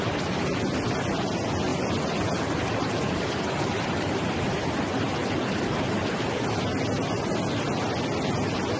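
Chicken-feet skin-peeling machine running, with water spraying over the feet churning in its steel trough: a loud, steady rush of machine and water noise.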